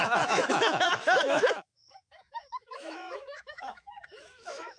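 Loud laughter, a quick run of repeated 'ha' pulses that cuts off suddenly about one and a half seconds in, followed by quieter scattered laughing and voices.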